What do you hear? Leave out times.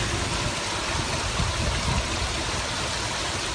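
Heavy hurricane rain falling steadily: a constant, even hiss.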